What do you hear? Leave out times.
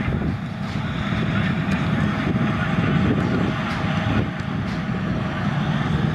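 A diesel locomotive's engine running with a steady low rumble.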